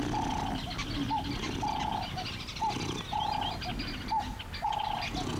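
A bird calling over and over, a longer flat note followed by a short arched note, the pair repeating about every second and a half.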